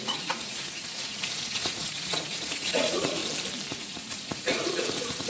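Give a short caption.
Duck breast searing in a hot pan, the fat sizzling steadily.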